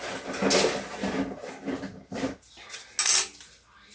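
Rummaging through supplies for stir sticks, with a sharp clatter about three seconds in.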